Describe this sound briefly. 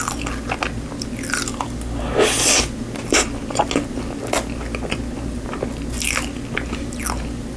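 Close-miked chewing of soft Choco Pie dipped in whipped cream: irregular wet smacks and clicks of the mouth and lips, a few much louder than the rest, over a steady low hum.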